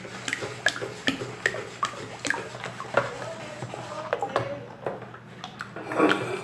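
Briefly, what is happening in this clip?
Long plastic spoon stirring thickened homemade liquid detergent in a plastic basin: liquid sloshing, with irregular knocks of the spoon against the basin.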